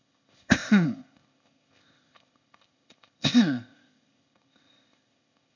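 A person coughing twice, about two and a half seconds apart; each cough is short and loud and falls in pitch.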